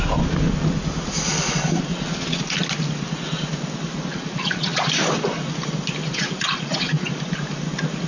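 Water in an ice-fishing hole sloshing and dripping as a northern pike is slid back down through it, with a few short splashes, the largest about five seconds in.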